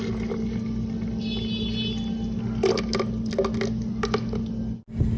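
Thick blended corn broth pouring from a blender jug into a pot of cooked hominy, a faint liquid sound, with a few light knocks about three seconds in over a steady low hum.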